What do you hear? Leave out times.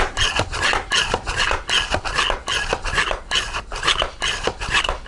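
Excellent C1 pump air rifle being charged.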